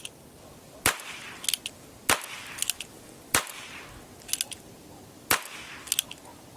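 Single-action Ruger Single Six .22 revolver being cocked and dry-fired five times: each cycle is a quick pair of light clicks as the hammer is thumbed back, then a sharp loud snap as the hammer falls on the trigger pull.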